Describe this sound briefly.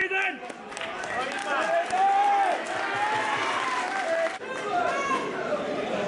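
Football crowd shouting and chanting, many voices overlapping.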